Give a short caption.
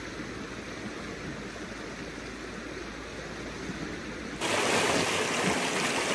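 Steady rushing of a fast river flowing past a rocky bank.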